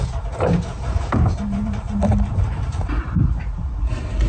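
Trolley jack and tools being handled under the car as the jack is set against the engine sump: a few faint, scattered clicks and knocks, with two brief low hums near the middle.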